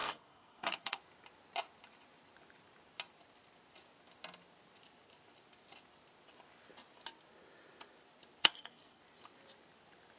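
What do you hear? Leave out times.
Small clicks, taps and clattering from handling an instrument cluster circuit board and its small plastic gauge stepper motors.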